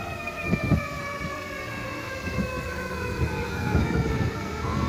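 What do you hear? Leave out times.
Several fire apparatus sirens sounding at once, overlapping: each rises quickly in pitch.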